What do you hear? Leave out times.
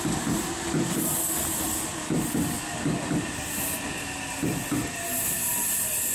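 Meitetsu 3150- and 3100-series electric train cars rolling slowly into the platform: wheels knock over the rail joints again and again, often in pairs, under a falling motor whine as the train slows to arrive.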